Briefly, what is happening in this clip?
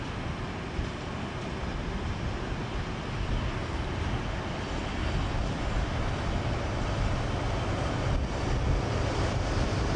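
DB class 601 TEE diesel multiple unit passing, its wheels rolling on the rails.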